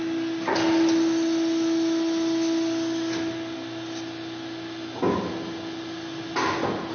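Sumitomo SH450A plastic injection molding machine starting its cycle: a steady hum from its hydraulic drive comes on with a click as the clamp moves, then two sharp clunks near the end.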